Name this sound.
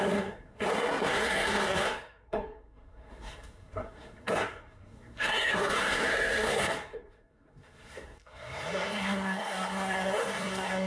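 cordless drill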